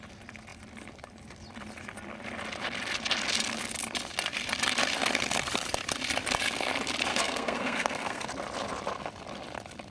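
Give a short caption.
Speed skates scraping and cutting over rough natural lake ice as a pack of marathon skaters passes close by.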